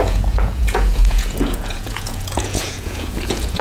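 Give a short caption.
Close-miked eating sounds: chewing and wet mouth noises with scattered small clicks, as rice and curry are eaten by hand and with a spoon.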